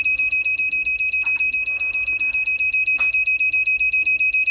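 Electrotherapy unit's built-in beeper sounding a rapid, even train of short high-pitched beeps, about ten a second. Each beep marks one step as the program button is held down and the programs scroll.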